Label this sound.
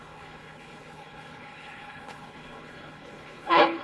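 train horn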